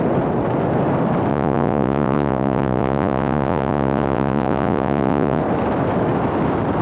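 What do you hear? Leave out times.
Steady road noise of a car driving: tyre and wind noise, an even hiss with no changes.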